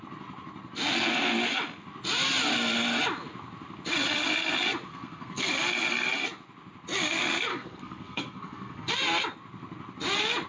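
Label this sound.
motorcycle engine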